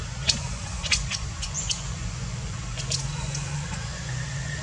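Steady low hum of an engine running nearby, with a handful of short, sharp high chirps scattered through the first few seconds.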